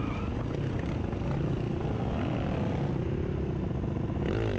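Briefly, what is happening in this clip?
Dirt bike engines running and revving while riding on the road, heard from on board the camera rider's bike, with engine pitch rising and falling as the throttle changes.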